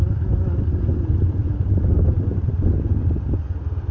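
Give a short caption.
Motorcycle riding along at a steady speed: a continuous low engine hum with uneven rumble over it.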